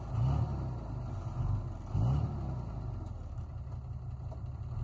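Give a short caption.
Mini bulldozer's diesel engine working hard, revving up and easing off again and again as it pushes soil, with a few sharp knocks along the way.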